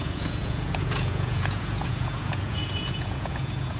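Street traffic noise with a motor engine running steadily, and scattered light clicks and taps.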